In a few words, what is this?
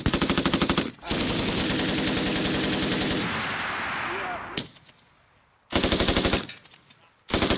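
machine gun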